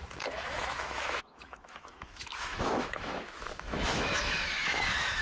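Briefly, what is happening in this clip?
Rustling handling noise from a fishing rod and reel being worked at the water's edge, with many sharp clicks scattered through it.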